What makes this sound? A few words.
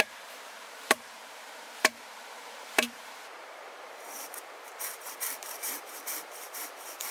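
hand saw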